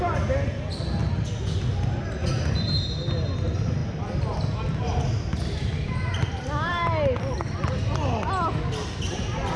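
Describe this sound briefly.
Basketball game sounds in a large echoing gym: a ball bouncing on the hardwood and players' feet on the court, with a few short high sneaker squeaks and distant shouting voices.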